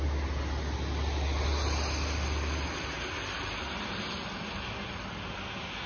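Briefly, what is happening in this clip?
Peterbilt 320 natural-gas garbage truck with an Amrep automated side-loader running at low speed, its engine humming steadily, with several sharp knocks.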